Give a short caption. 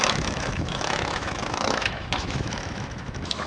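Skateboard wheels rolling over concrete.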